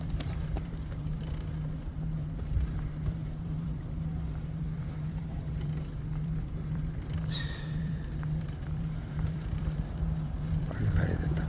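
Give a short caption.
Steady low hum and wind rumble from a bicycle being ridden along a paved path.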